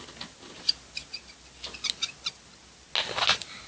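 Small scissors being handled and clicked open and shut: a few faint ticks, then two sharper clicks close together near the end.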